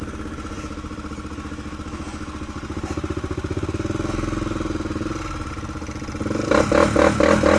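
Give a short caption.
2005 Honda 400EX ATV's single-cylinder four-stroke engine running on a gravel trail, rising and falling with the throttle, with clatter from the machine and stones under the tyres.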